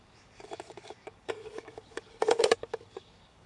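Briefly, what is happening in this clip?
Metal clinks and scrapes as a wire grill rack holding the burger is slid into a soot-blackened metal pot.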